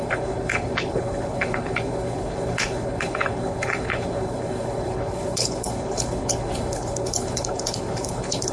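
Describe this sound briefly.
Pomeranian puppy gnawing on a hard dog treat.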